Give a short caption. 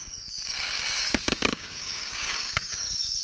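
Ground-fired fireworks going off. A few sharp bangs and a spell of hissing and crackling come first.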